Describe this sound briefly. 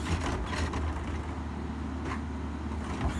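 Crane Carrier garbage truck's diesel engine running steadily behind a Leach rear-loader packer while the hydraulic cart tippers lift and dump wheeled trash carts.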